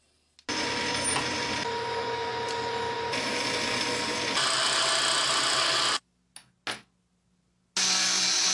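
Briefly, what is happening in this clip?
Metalworking machines running in several separate stretches that start and stop abruptly, among them a lathe turning a steel shaft, a steady whirring with metal cutting noise. Between the stretches the sound drops to near silence, with a few sharp clicks.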